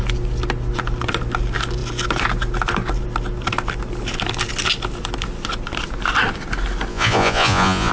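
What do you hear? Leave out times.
Irregular plastic clicks and knocks as a 9-volt battery is snapped onto its clip and fitted into a handheld cable tester's plastic case, and the case is handled, over a steady low hum.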